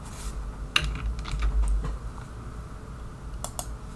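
A few scattered computer keyboard keystrokes and clicks, typical of copying and pasting a line of code, with a close pair near the end, over a faint low rumble.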